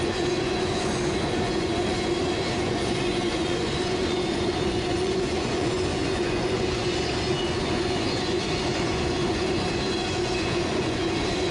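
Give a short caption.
Freight cars of a manifest train rolling past at steady speed, a continuous loud rumble of steel wheels on rail. Over it runs a steady high ringing squeal from the wheels.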